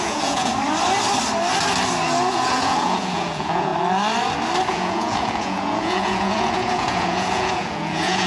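Engines of several drift cars in a tandem run, revving up and down over and over as the cars slide, with their pitches overlapping, along with tyre noise from the skidding.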